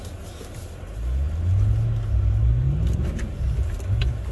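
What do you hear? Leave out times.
Chrysler 300C's Hemi V8 heard from inside the cabin as the car pulls away.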